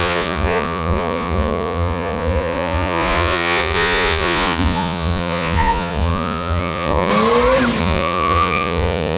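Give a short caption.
Stunt sport-bike engines revving up and down over and over.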